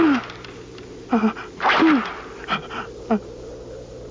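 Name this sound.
voice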